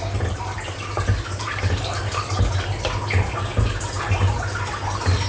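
Pot of coconut-milk gravy bubbling as it simmers, with small irregular ticks and one sharper click near the end.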